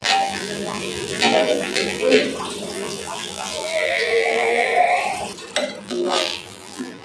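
A metal spoon knocking and scraping against an aluminium pot while stirring cooked foxtail millet upma, with several sharp clinks.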